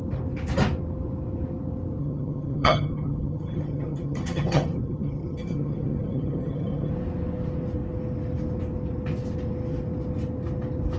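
Three short, sharp knocks and clatters, about one, three and five seconds in, from someone handling things in a kitchen, over a steady low hum.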